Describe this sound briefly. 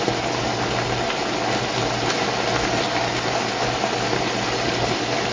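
Chicken and leafy greens simmering in the liquid the vegetables have released in a nonstick wok, giving a steady bubbling sizzle.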